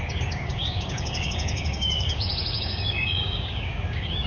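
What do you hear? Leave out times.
Hen turkey yelps made on a pot-style friction call with a striker.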